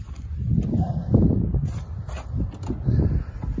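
Irregular low rumble of outdoor handling noise on a phone microphone, with a single sharp knock just before the end.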